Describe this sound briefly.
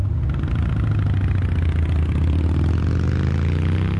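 Chevrolet Nova's engine pulling away from a stop.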